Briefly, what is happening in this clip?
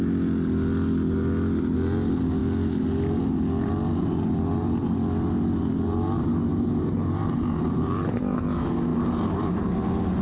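Motorcycle engines running steadily at highway speed, a loud continuous drone picked up on a rider's helmet camera.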